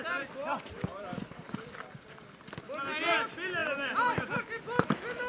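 Footballers shouting and calling to each other on the pitch, voices rising in short bursts, with a few short sharp knocks mixed in.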